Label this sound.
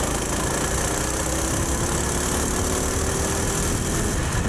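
go-kart engine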